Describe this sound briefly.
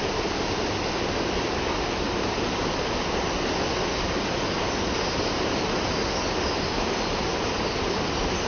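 Mountain headwater stream rushing over rocks, a steady wash of water.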